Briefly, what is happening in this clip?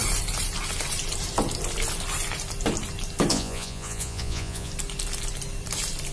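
Thick curry bubbling and sputtering in a pan, over a faint steady hum.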